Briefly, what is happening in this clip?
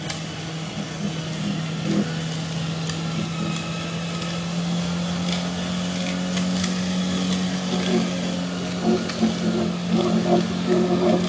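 Suzuki Jimny engine running steadily under load as the 4x4 wades through deep muddy water.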